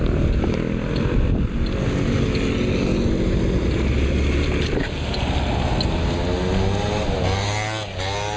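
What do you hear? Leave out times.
Motor scooter engine running on a street.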